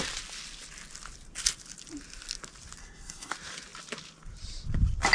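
Rustling and crinkling handling noise with scattered small clicks, and a louder low thump about five seconds in.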